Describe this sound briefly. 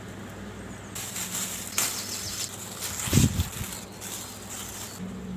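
Thin plastic bag and clear plastic wrap crinkling and rustling as hands pull them off a printed comic book.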